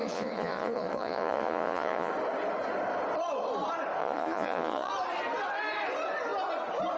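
Overlapping chatter: several people talking over one another in a room.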